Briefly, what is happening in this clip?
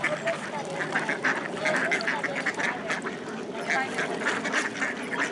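A large flock of mallard ducks quacking continuously, many calls overlapping, as they crowd the shore to be fed.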